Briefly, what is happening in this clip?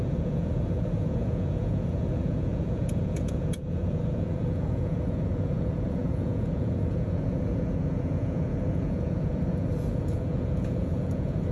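Steady cabin noise of an Airbus A320 on approach, heard at a window seat beside the engine: a loud low rumble of engine and airflow with a constant hum running through it.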